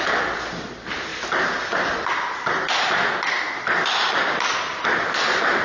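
Table tennis rally: a celluloid ball cracking off the rackets, one of them faced with Yasaka Rakza 7 rubber on a Ma Lin Carbon blade, and bouncing on the table. Sharp clicks come at about two a second, each trailing a hall echo.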